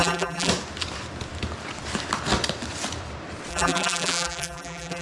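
A small knife slicing open a paper mailer, then the packaging rustling as it is handled and pulled open, with a few sharp clicks.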